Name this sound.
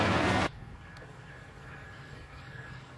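train horn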